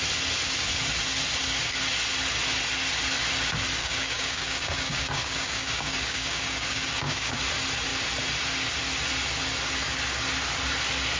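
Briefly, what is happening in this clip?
Diced chicken breast sizzling in hot olive oil in a frying pan as pieces are dropped in and turned with tongs.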